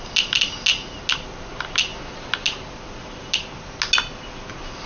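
Buttons on an ISDT smart charger clicking about a dozen times at an uneven pace as its settings menu is stepped through to set up a charge.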